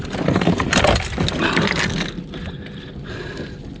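A flurry of knocks, clicks and rattles from the catch and gear being handled in a fishing kayak, loudest about a second in. After about two seconds it settles to a quieter steady background.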